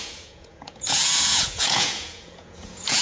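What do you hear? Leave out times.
Power screwdriver driving screws, running in short bursts.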